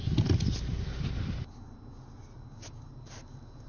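Low rumbling and rustling handling noise with faint clicks while the camera is moved. About one and a half seconds in it drops off abruptly to a quiet background, broken by a couple of brief clicks near the end.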